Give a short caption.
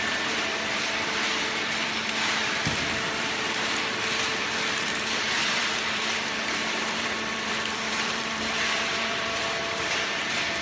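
Fully automatic horizontal hydraulic baler running: the steady hum and whine of its hydraulic power unit.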